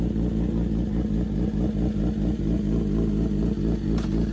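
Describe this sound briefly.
Sport motorcycle engines idling, with a steady, low, rapid pulsing.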